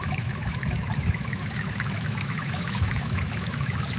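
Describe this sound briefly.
A small brook flowing steadily over rocks.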